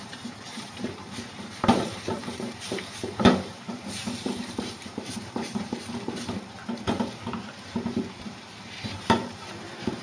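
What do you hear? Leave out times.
Wooden spoon stirring and beating thick choux paste in a stainless steel saucepan, with irregular knocks and scrapes of the spoon against the pan.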